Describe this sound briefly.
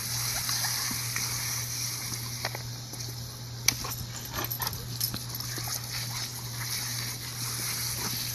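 Oscillating lawn sprinkler spraying with a steady hiss while a dog snaps and splashes at the water jets, making scattered short snaps and splashes.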